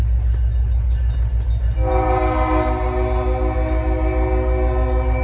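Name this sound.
train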